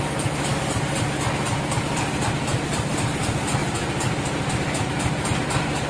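Band sawmill machinery running steadily: a constant low engine hum with a fast, even pulse.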